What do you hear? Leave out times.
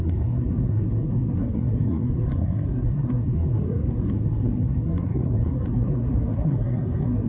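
Steady, loud cabin roar of a Boeing 737-8 MAX climbing after takeoff: the CFM LEAP-1B turbofans at climb power and the rush of air along the fuselage, heard from a window seat.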